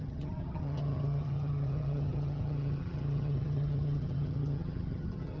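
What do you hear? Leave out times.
CFMOTO ZForce 800 side-by-side's engine running under load while plowing snow, its pitch rising and falling over and over as it revs up and eases off. The crusty, compacted snow is making it work hard.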